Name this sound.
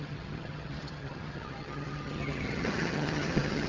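outdoor ambience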